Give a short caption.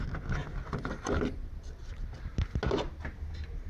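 Hands working behind a BMW E46 headlight: scattered plastic clicks, knocks and rubbing as the headlight's rear cover is handled and taken off over the xenon bulb, with a few sharper knocks along the way.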